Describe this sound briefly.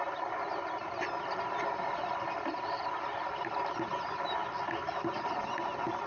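A steady mechanical hum.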